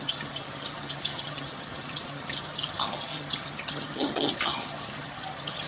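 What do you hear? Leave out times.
Chicken pieces deep-frying in a wok of hot oil, a steady bubbling hiss, while a metal ladle stirs and ladles the oil, scraping and clanking against the iron wok many times.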